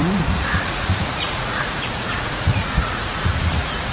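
Steady outdoor rustling noise with a few faint, short bird chirps.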